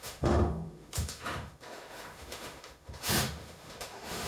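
Hollow knocks and bumps as a plastic tub-surround wall panel is handled against wooden wall studs. There are two loud thumps, one about half a second in and one near the end, a softer knock a little past three seconds, and light taps in between.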